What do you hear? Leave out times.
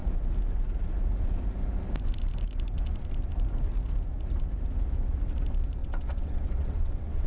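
Car engine and tyre noise heard from inside the cabin while driving steadily: a continuous low rumble with a few faint clicks.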